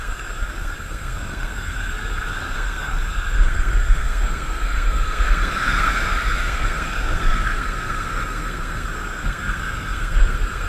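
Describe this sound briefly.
Wind rumbling on a head-mounted action camera's microphone over open water, with a steady faint high hum underneath.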